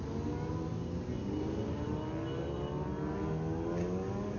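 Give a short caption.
A procession of sportbike motorcycles riding past one after another. Several engines overlap, and their notes rise and fall as each bike accelerates by.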